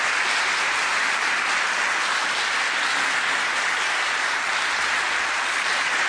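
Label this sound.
applause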